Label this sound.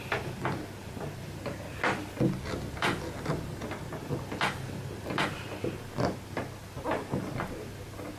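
acrylic stamp block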